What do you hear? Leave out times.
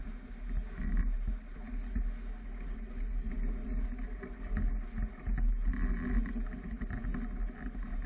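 Wind and water noise aboard a sailboat under sail: a steady low rumble of wind on the microphone with water rushing along the hull, muffled, with little high sound.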